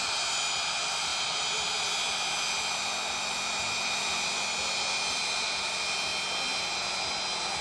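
Aircraft turbine engine running steadily: a constant rushing roar with a high, steady whine of several tones over it, not rising or falling.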